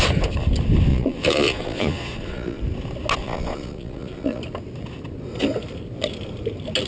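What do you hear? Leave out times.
Scattered short knocks and thumps as a freshly landed blue catfish is handled aboard a fishing boat.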